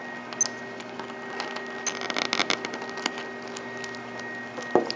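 Small clicks, scrapes and rubbing of fingers working a flexible aftermarket plastic watch case and band onto a G-Shock watch module. The rubbing is densest about two to three seconds in, and there is a sharper click or knock near the end, over a steady low hum.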